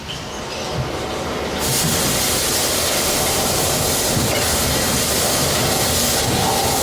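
Stage fog machine hissing as it pumps out fog, switching on abruptly about one and a half seconds in and running steadily. A faint steady tone joins it later.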